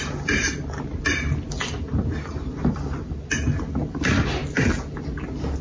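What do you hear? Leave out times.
Forks and a knife clinking and scraping on plates as food is cut and picked up: faint, irregular clicks, about a dozen.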